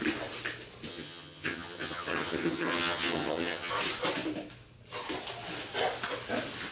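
A Schapendoes dog searching by scent among small tubs on a foam floor mat: quick sniffs, paw scuffs and light knocks as it bumps and noses the tubs.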